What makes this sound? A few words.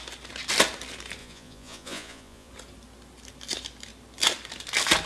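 card pack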